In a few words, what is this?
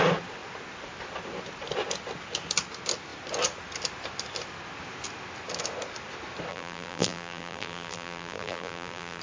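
saw chain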